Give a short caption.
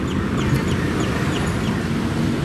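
Steady outdoor ambience.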